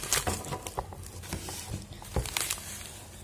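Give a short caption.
Light handling noise from a pink polka-dot wrapper being pulled out of a green tube package and set down: a few soft, irregular rustles and taps.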